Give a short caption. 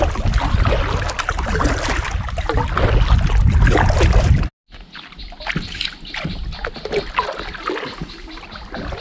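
Kayak paddle strokes dipping and splashing in the water, with water lapping along the hull.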